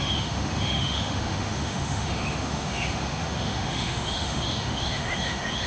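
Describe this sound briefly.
Several songbirds singing and calling together.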